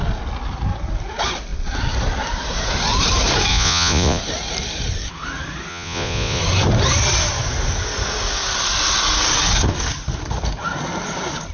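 Radio-controlled monster-style truck driving over dirt jumps, its motor whining up and down with throttle, the tyres scrabbling in the dirt, and several sharp landing impacts. The loudest impact, about nine and a half seconds in, is a crash that breaks the truck's shock shafts; the sound cuts off shortly before the end.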